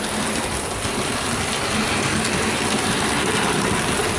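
Bachmann OO gauge S&D 7F model steam locomotive running on the track, a steady mechanical whirr of its motor and wheels on the rails with a few faint clicks.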